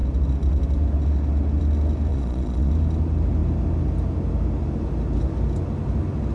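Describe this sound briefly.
A Mitsubishi Debonair driving, heard from inside the car: a steady low engine and road rumble.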